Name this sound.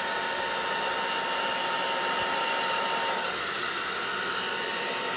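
hair dryer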